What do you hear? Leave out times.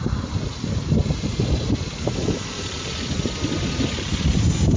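Gusts of wind buffeting the microphone, with the thin, steady high whine of a battery-powered model autogyro's electric motor and propeller flying overhead.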